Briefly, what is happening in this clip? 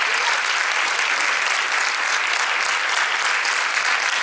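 Audience applauding steadily and without a break in a large hall.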